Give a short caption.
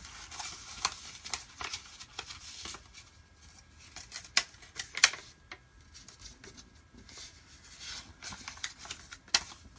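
A sheet of paper being folded and creased by hand: on-and-off rustling with a few sharp, crisp snaps as the folds are pressed.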